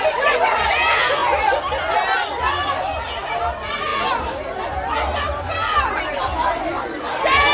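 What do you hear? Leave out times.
Several people talking over one another, voices raised.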